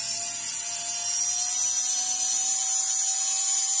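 N20 geared DC motor of a homemade cordless screwdriver running as it turns a screw in a plastic case: a steady high whine whose pitch creeps slowly upward.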